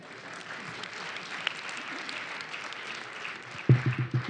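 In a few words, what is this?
applause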